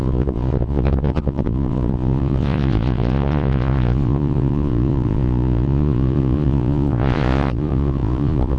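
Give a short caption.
A motorboat's outboard engine running steadily at speed, with wind buffeting the microphone.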